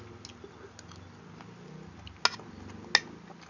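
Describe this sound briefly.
Close-miked chewing of a mouthful of rice and fried milkfish, with faint wet mouth clicks.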